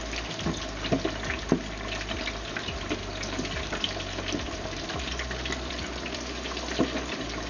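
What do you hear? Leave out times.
Hot oil in a deep fryer bubbling and sizzling steadily as cornstarch-dusted chicken wings fry, with scattered pops and crackles.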